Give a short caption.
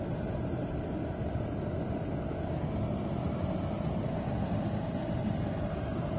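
Large handheld gas burner running steadily with a low, even rushing noise as its flame singes the bristles off a wild boar carcass.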